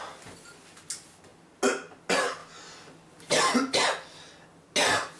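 A man coughing hard in fits: about five harsh coughs, mostly in pairs about half a second apart.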